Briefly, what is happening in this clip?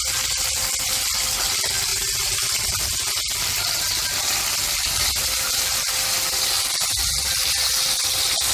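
Indian mackerel pieces shallow-frying in coconut oil in a nonstick pan.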